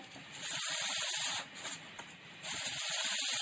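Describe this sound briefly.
A wooden panel rubbed back and forth by hand, face-down on a sheet of sandpaper laid flat on the bench, giving a steady raspy hiss in three long spells with short pauses between them.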